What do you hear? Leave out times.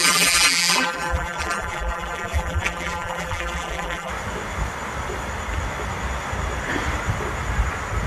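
Steady low rumble and hiss of background noise.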